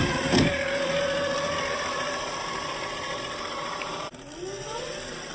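Electric drivetrain whine of an RC scale crawler, the Traxxas TRX4 Sport's sensored brushless motor and gears, running steadily under throttle as it crawls over rock, with two loud knocks about half a second apart near the start. About three and a half seconds in, the sound cuts off and a new motor whine rises in pitch as a crawler accelerates.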